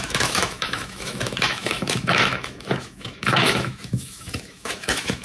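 Tarot cards being shuffled by hand: irregular rustling and flicking of cards, some strokes louder than others.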